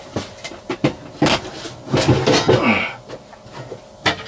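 Knocks and clatter of a thermal cooker pot being handled and stowed in a low cabin locker: small clicks throughout, a sharp knock about one and a half seconds in, then a longer spell of clatter a little after two seconds.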